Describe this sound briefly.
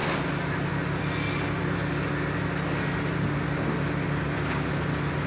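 Heavy machinery running with a steady, unchanging hum, with an occasional knock or clank.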